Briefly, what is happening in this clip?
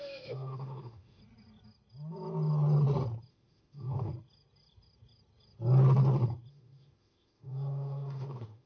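Male lion roaring in a long bout.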